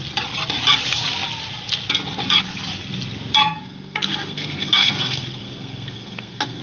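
Steel ladle stirring chicken pieces through a thick, wet masala in an aluminium pot, with irregular scrapes and clatters against the pot. One sharp, ringing metal clink comes about halfway through. A steady low hum runs underneath.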